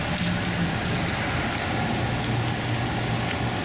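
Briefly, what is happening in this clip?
Steady outdoor background: an unbroken high-pitched insect-like drone over a low steady hum, with a few faint clicks.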